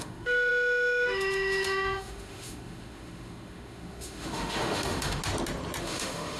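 Elevator chime sounding two notes, a higher then a lower a half, about a half seconds in, while the car doors stand open after the floor button is pressed. In the second half the sliding doors clatter and click.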